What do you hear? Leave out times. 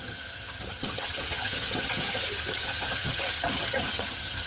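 Onion and green pepper sizzling in a pot while being stirred, with a run of sharp clicks and clatters as clams in their shells go into the pot.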